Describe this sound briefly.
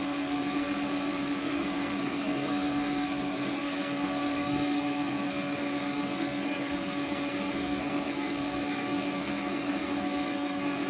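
Stand mixer running steadily, its motor holding one even pitch as the whisk beats eggs and sugar.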